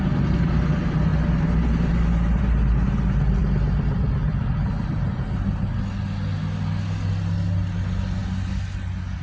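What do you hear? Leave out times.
Road traffic going by: engines and tyre noise.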